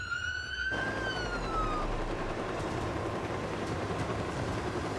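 Police car siren winding up into a wail, then falling away and fading within the first two seconds. It gives way to the steady whooshing run of a police helicopter.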